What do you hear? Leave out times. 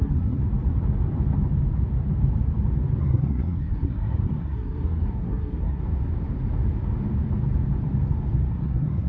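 Steady low road and tyre rumble with wind noise inside the cabin of an Ora Good Cat electric car cruising at highway speed, with no engine sound.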